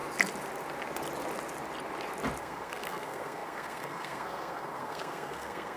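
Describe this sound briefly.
Steady even hiss with a few small clicks and taps.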